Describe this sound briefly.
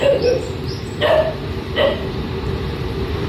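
A dog barking repeatedly: short sharp barks, often two in quick succession.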